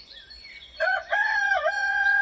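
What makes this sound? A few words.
rooster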